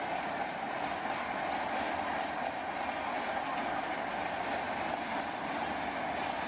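Rajdhani Express passenger train running past, a steady rumble and rush of its coaches on the track.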